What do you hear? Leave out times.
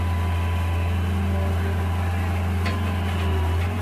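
Hitachi EX220LC hydraulic excavator's diesel engine running under load as the boom and arm are raised, with a steady whine over the low engine hum. The load eases briefly a couple of times. This is a test run after the hydraulic pump was repaired.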